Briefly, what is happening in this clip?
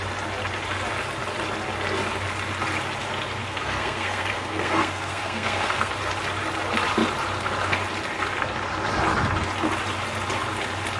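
Chicken pieces frying in spiced masala in a non-stick pan, a steady sizzle.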